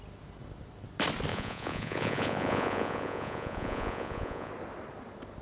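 A single loud rifle shot about half a second in, followed by a long noisy tail that swells and then fades away over about three seconds.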